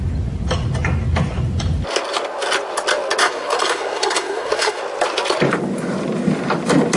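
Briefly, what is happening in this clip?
Light hammer taps and metal clicks as a frozen bronze oil-infused bushing is tapped into a motorcycle swing arm's pivot, the arm clamped in a bench vise.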